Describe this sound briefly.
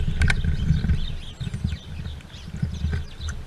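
Grackles and other birds feeding at a plastic seed feeder right at the microphone: frequent short chirps and calls, sharp taps and knocks of beaks and feet on the feeder, and an uneven low rumble from the birds jostling and flapping against it.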